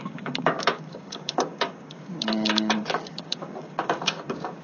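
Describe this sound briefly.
Irregular small clicks and rustles of hands handling wires and a plastic splice connector, fitting a wire into the connector at a taillight socket.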